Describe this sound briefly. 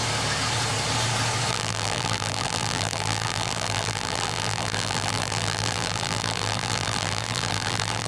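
Ford 200 cubic-inch inline-six with Holley Sniper throttle-body fuel injection, idling at around 750 rpm during a vacuum-leak check around an epoxied pinhole in the intake's braze joint.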